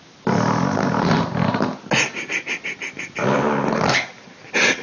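A toddler blowing raspberries with his mouth pressed into a leather sofa cushion, making fart-like buzzing. Two long buzzing blows; the first ends in a sharp smack and a quick run of ticks, and a short loud burst comes near the end.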